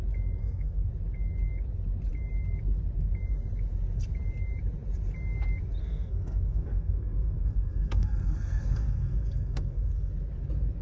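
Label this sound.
car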